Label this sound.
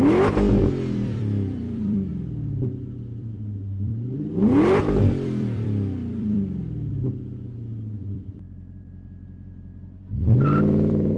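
car engine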